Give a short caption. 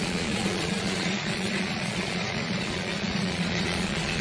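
Darjeeling Himalayan Railway B-class steam locomotive hauling the toy train uphill, heard from the coaches: a steady, loud mix of the engine working, steam and running gear.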